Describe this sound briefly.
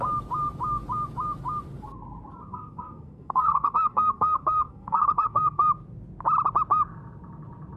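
Zebra dove (perkutut) cooing.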